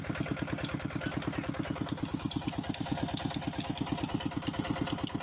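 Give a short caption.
Small horizontal single-cylinder diesel engine running steadily under belt load, with a rapid, even knock from its firing strokes.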